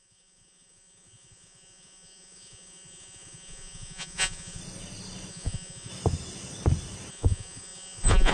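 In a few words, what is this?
crickets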